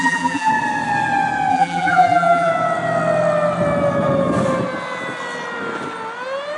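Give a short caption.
Fire engine sirens on responding fire apparatus.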